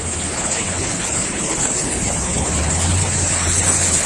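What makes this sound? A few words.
floodwater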